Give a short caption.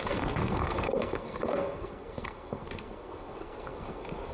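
A brush scrubbing a resin 3D print in a plastic tub of alcohol to wash off uncured resin.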